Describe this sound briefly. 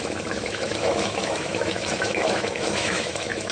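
Tomato-and-pepper stew bubbling at a boil in a pot, a steady crackle of small pops.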